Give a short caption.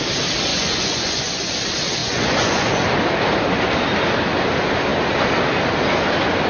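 Steady hiss of spray guns and paint-booth air as a car body is spray-painted.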